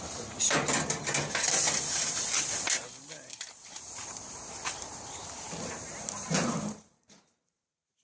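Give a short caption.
Metal tongs, grill grates and a metal baking sheet clank and scrape as a cedar plank of grilled salmon is lifted off a gas grill, with a few sharp knocks.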